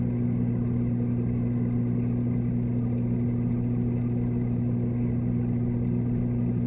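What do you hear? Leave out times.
Steady low electrical hum of reef-aquarium pumps, heard through the water by a camera submerged in the tank.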